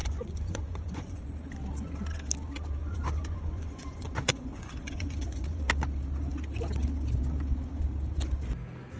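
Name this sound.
oyster shucking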